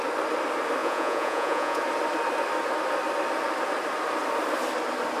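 Summit 24 x 80 manual engine lathe running: a steady mechanical whir from the headstock gearing and drive, with a faint steady whine.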